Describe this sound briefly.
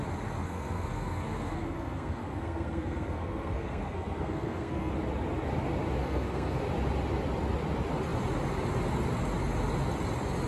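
Diesel express train pulling out under power.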